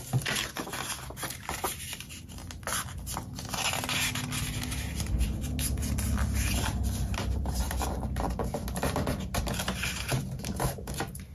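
Cardstock being handled on a plastic scoring board: the sheet slid and scored with a bone folder, then folded and creased by hand. Scattered scratches, taps and rustles of paper.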